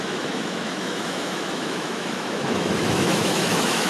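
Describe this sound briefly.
Sea surf washing in over coastal rocks in a steady rush.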